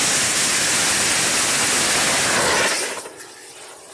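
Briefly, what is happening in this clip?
MOMO-2 sounding rocket at launch: a steady hiss.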